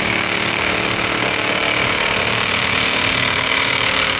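Hilti SR 6-A22 cordless brushless reciprocating saw running steadily, its blade cutting through a stack of laminate flooring boards.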